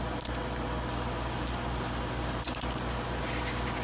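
A few faint snips of scissors trimming sticky-backed copper paper off the edge of a small cardboard disc, spaced about a second apart over a low room hum.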